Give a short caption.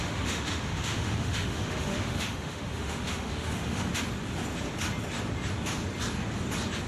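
Freight train of covered wagons rolling past: a steady rumble of wheels on rail with many irregular clicks and clanks from the wheels and couplings.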